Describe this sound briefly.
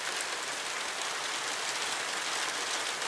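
Heavy rain falling steadily, a dense even hiss with no breaks.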